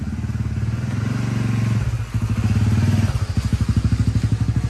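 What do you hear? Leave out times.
Motorcycle engine running at low speed as it rides up close, its exhaust beating in a rapid, even pulse.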